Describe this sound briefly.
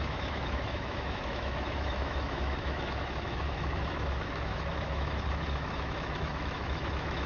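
Scania R tractor unit's diesel engine idling steadily with a low rumble.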